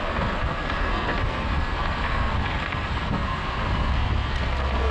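Wind buffeting the microphone over the low, steady rumble of an Okai ES400A electric scooter rolling along asphalt at riding speed, with scattered small clicks and rattles.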